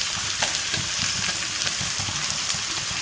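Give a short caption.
Onions sizzling steadily as they fry in oil in a kadhai, with a few light clicks as a green paste of garlic, green chilli and ginger is scraped in from a steel bowl.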